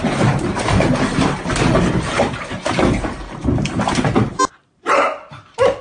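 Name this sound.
dog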